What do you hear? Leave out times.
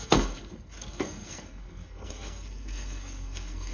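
Hand work on a scooter's handlebar: plastic wrap rustling.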